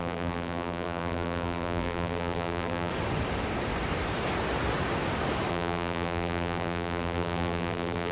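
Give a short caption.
Ocean surf washing onto a beach in a continuous rush of waves.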